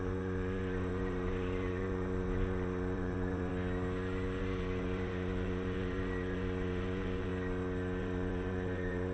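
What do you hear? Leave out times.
Electric outrunner motor and propeller of a balsa Tiger Moth RC biplane, heard close up from a camera mounted on board. It gives a steady whine at constant throttle, with wind noise over the microphone.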